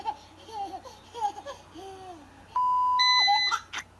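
Baby laughing and babbling in short bursts. Nearly three seconds in, a steady one-tone bleep sounds, and a higher beep overlaps its end.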